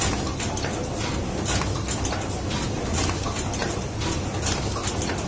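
Paper cup forming machine running, its rotary mould turret and presses clacking about twice a second over a steady mechanical hum.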